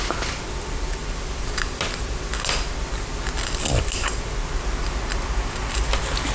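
Tweezers picking at the knotted drawstring of a small organza bag of diamond painting drills: scattered light clicks and rustles.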